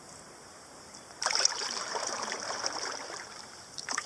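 Kayak paddle strokes in the water: after a quiet second and a half, the blade dips in with a splash and water trickles and drips off it, followed by another set of splashes about three and a half seconds in.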